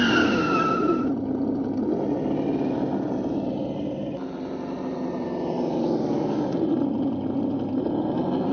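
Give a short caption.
Simulated V8 engine sound, the kind an RC crawler's sound module plays.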